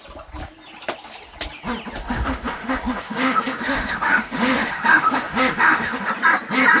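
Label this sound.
chicken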